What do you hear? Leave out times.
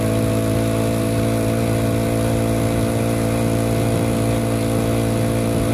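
Small gas engine of a motorized bicycle running at a steady speed.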